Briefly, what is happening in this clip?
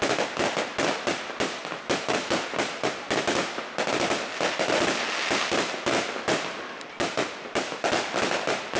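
Fireworks display.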